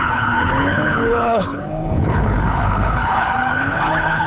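Toyota A90 Supra drifting, heard from inside the cabin: tyres squealing steadily over the engine. The engine's revs fall about one and a half seconds in, then climb again near the end.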